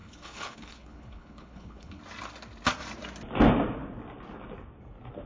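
Kitchen handling noises while a package is being worked open: a sharp click about three seconds in, then a louder, heavier knock about half a second later.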